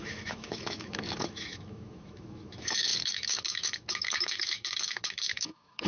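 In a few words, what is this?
aerosol can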